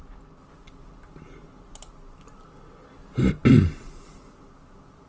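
A few faint mouse clicks, then a short, loud two-part throat clear about three and a half seconds in.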